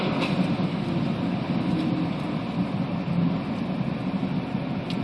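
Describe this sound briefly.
Storm wind blowing across the microphone: a steady low rushing noise that swells and eases a little.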